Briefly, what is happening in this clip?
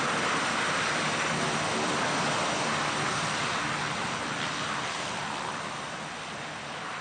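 Antonov An-26 twin-turboprop transport taxiing, both turboprop engines running steadily.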